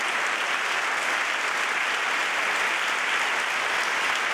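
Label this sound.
applause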